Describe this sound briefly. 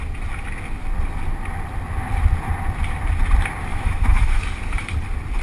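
Mountain bike ridden fast down a dirt trail: uneven low wind rumble on the camera's microphone over tyre noise, with scattered knocks and rattles from the bike over bumps.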